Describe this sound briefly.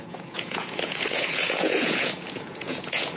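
Gift wrapping paper being torn and crinkled by a toddler's hands as a present is unwrapped.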